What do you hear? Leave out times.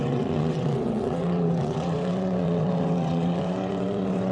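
Lifted mud trucks' engines revving hard while churning through a mud pit, the pitch rising and falling again and again.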